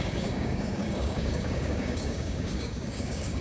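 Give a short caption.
CSX freight train of covered hopper cars passing close by: a steady rumble and clatter of wheels on rail, with brief high squeals now and then.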